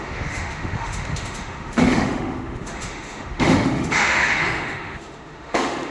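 Galvanized steel calf handler crate clanking and rattling as it is tipped up on its frame: a loud metal clank about two seconds in and another a little before four seconds, each trailing off in a ringing rattle, then a shorter clank near the end.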